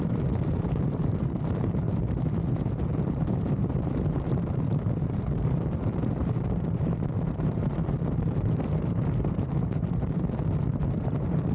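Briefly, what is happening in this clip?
Wind buffeting the microphone of a rider on a moving Yamaha XMAX 300 scooter, steady, over a constant low hum from the scooter and road.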